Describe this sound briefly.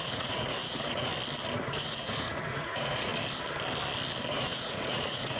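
A spatula stirring and scraping against a mixing bowl.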